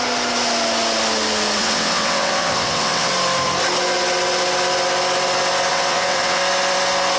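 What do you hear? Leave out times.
A 2-litre sports sedan race car's engine heard from on board at racing speed.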